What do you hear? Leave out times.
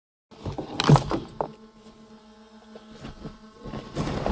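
Minivan rear hatch and cargo area being handled: a clatter of knocks as the hatch comes up.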